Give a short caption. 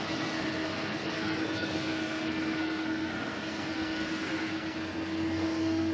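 Jet airliner engines, a Boeing 787-8 taxiing for most of it, running with a steady whine over a rushing noise.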